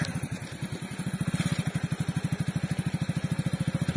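Motorcycle engine running at low revs while the bike is ridden slowly, an even put-put of about nine beats a second that dips briefly about a second in.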